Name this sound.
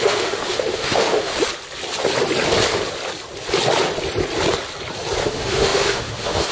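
wind and water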